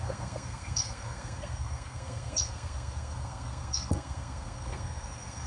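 A bird's short, high chirp that drops quickly in pitch, repeated five times about every second and a half, over a low steady rumble. A single sharp click sounds about three and a half seconds in.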